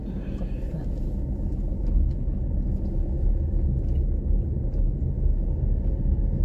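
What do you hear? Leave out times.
Car driving.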